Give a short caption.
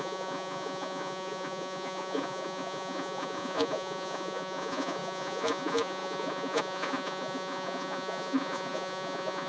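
Aquarium pump running with a steady, even hum.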